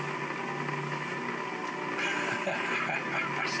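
Steady low hum of a small aquarium's filter unit with a faint whine, joined from about halfway by several short breathy sounds.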